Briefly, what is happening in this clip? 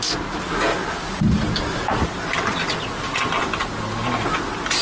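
Hand work on wiring: scattered small clicks and rustles as cables and a plastic zip tie are handled and pulled through a hole in sheet metal.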